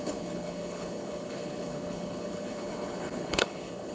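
Steady low hum of a running Whirlpool refrigerator, with two short clicks near the end.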